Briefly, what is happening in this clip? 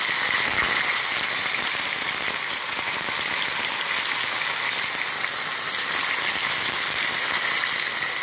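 Cassava pieces deep-frying in hot oil in an aluminium pot. A low hiss with a few short knocks comes first.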